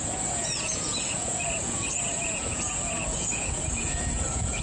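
Outdoor grassland ambience: a steady high-pitched insect chorus with short chirps repeating throughout, and a few faint bird whistles.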